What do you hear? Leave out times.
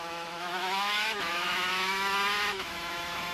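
Yamaha TZ250 two-stroke racing engine at full throttle heard from on board, revving up through the gears with several quick upshifts, the pitch dropping sharply at each.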